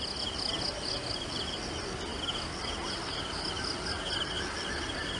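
Insects, likely crickets, chirping in short repeated high-pitched trills at two pitches, over a steady low rumble of outdoor background noise.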